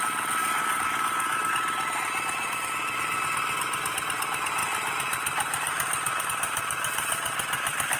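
Single-cylinder diesel engine of a two-wheel walk-behind hand tractor running under load as it pulls a plough through the soil, a steady rapid chugging that becomes more pronounced and uneven about halfway through.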